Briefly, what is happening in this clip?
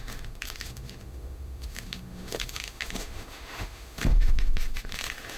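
Paper handling on a desk: small rustles and taps as postage stamps are pressed onto a postcard.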